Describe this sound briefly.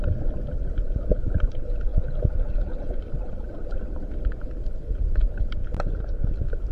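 Muffled underwater sound on a camera held below the surface: a low rumble of moving water with a steady hum and many scattered sharp clicks and pops.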